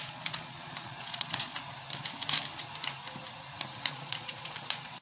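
Oil-coated potato skins crackling and popping irregularly as they roast on skewers directly over a gas burner flame, over a steady low hum. The crackling cuts off abruptly near the end.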